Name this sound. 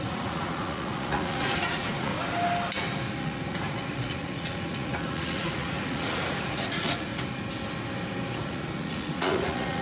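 press brake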